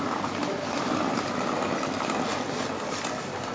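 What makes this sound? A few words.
cat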